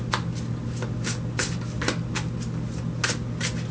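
A tarot deck being shuffled by hand, overhand style: short soft slaps of cards dropping onto the deck, about three or four a second.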